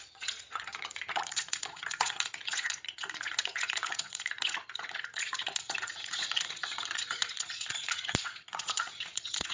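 Spoonfuls of besan batter sizzling and crackling as they deep-fry in hot oil in a frying pan. A sharp click stands out about seven and a half seconds in.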